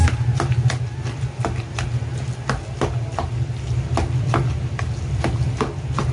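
Metal slotted ladle knocking and scraping against a plastic bowl while mixing chopped eggplant, in irregular clicks a few times a second.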